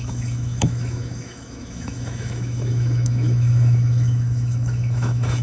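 Reef aquarium running: water trickling and dripping over a steady low hum, the hum swelling louder midway, with one sharp click about half a second in.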